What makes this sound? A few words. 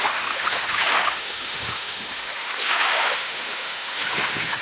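ocean waves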